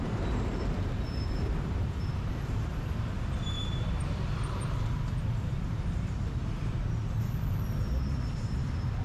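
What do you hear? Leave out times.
Steady road traffic noise from cars and motorbikes passing on a busy multi-lane city road, with a constant low rumble.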